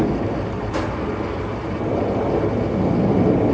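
Jet engines of a twin-engine widebody airliner passing overhead on approach: a steady low rumble that swells toward the end. Two faint ticks about a second apart come near the start.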